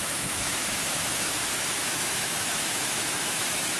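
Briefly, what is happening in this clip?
Whitewater rushing over a stepped weir, a steady, unbroken hiss of falling and churning water.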